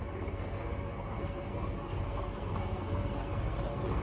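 Tractor diesel engine running steadily at low speed as the tractor creeps forward: a continuous low rumble with a faint steady whine above it.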